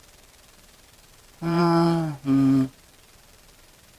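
A man's voice sounding two short held notes, about one and a half seconds in, the second a little lower than the first, over a faint steady hiss.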